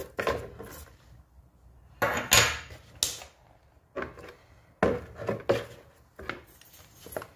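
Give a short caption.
Metal electric-drill parts being scrubbed with a toothbrush and handled in a plastic basin of cleaning liquid: irregular brushing and sloshing, with clinks and a few louder knocks of metal against the basin.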